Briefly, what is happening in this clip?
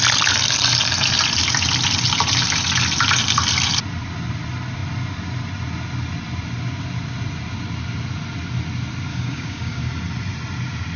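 Batter-coated sulphur shelf mushroom pieces deep-frying in hot sunflower oil.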